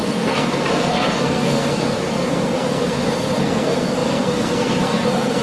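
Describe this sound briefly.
A steady low kitchen rumble, with a few faint clinks of a long metal ladle stirring thick biryani masala in a large aluminium pot.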